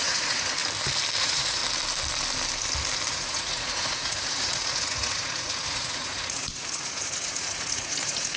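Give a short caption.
Wire whisk beating eggs in a stainless steel bowl: fast, even metal-on-metal clicking.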